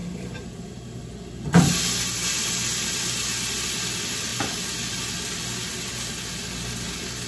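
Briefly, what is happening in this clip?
Food frying in a hot pan on a gas stove.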